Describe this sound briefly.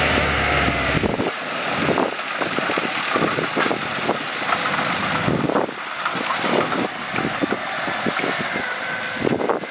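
Diesel construction machinery working sand.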